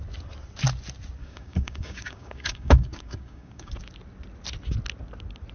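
Boot footsteps over rotting boat timbers and soft riverbank mud and seaweed: a handful of irregular thuds and scrapes, the loudest about two and a half seconds in, over a low steady rumble.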